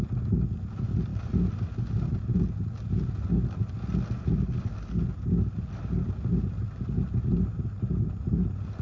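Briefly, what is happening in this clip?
Strong gusty tropical-storm wind with rain buffeting the car and microphone, a loud low rumble that keeps surging and easing.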